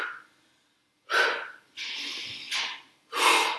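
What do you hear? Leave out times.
A woman's forceful breaths through the mouth, kept in time with a flowing yoga sequence.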